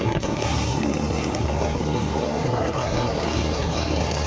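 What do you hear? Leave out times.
Motorcycle engine running steadily while riding, with wind rushing over the microphone.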